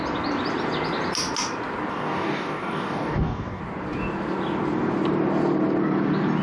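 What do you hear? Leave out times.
Scattered sharp metallic clicks and clinks of a socket wrench on the 8 mm sprocket-cover bolts of a motorcycle engine, over a steady low hum, with birds chirping faintly in the background.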